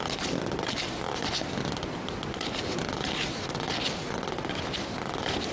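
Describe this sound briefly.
A stack of glossy trading cards being thumbed through by hand, the cards sliding and flicking against one another in irregular rustles and light clicks.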